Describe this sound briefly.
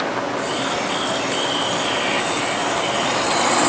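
Small electric motor of an N scale model bus whining as it drives along the layout's road, its pitch wavering slightly.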